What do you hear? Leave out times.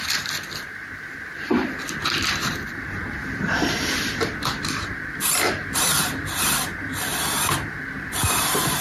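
Light clicks and taps as matchboxes are handled and set on the hitch of a home-made RC model tractor.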